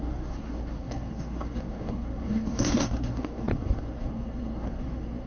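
Handling noise on a workbench: a short scraping rustle about two and a half seconds in, then a single sharp knock, with a few faint ticks over a steady low hum.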